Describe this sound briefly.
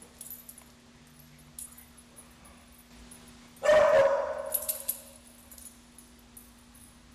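Dog barking in play.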